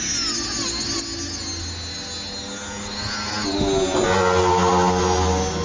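Cordless rotary tool with a small cut-off disc cutting into the edge of a wooden board. Its high whine wavers and dips in pitch as the disc bites, sinking lower for about two seconds past the middle.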